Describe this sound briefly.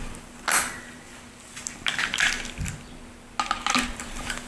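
Plastic bottle and funnel being handled on a granite counter.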